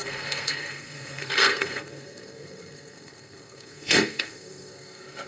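A single loud shot from a paintball marker about three and a half seconds in, followed by a fainter click, with soft rustling before and after.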